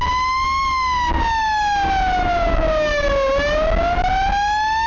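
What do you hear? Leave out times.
Ambulance siren on a slow wail, loud and heard from inside the vehicle.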